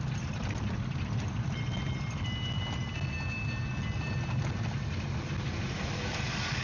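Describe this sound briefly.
Mahindra Bolero Pickup's diesel engine and road noise heard inside the cab while cruising, a steady low drone.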